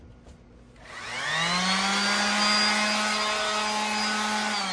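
Corded DeWalt electric sander switched on and run unloaded, with only its bare hook-and-loop backing pad and no sanding disc: the motor spins up with a rising whine about half a second in, runs steadily for about three seconds, then winds down near the end. A single click comes just after the start.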